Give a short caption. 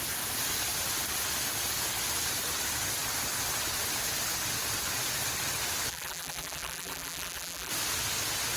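Backyard pond waterfall splashing steadily as water cascades over stacked boulders and runs down a rocky stream.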